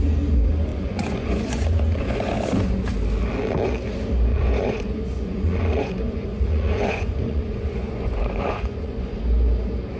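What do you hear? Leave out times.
A person chewing a mouthful of dry Maizena cornstarch.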